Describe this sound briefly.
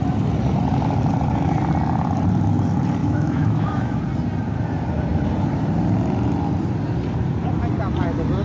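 Engines of a long column of motorcycles, many of them large touring bikes, passing one after another in a steady, loud, low sound.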